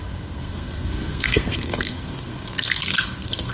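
Bath water sloshing and splashing in short bursts as it is swished by hand, once about a second in and again near the end.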